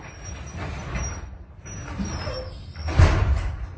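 Sectional overhead garage door closing on its opener, running with a rumble and an intermittent thin high squeal, then landing with a thud about three seconds in.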